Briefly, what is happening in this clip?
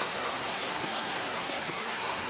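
Steady, loud roar of Iguazu Falls.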